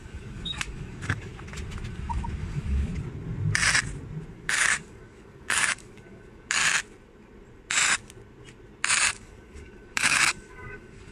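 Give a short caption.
Arc welder making a series of short welds on small steel chain links.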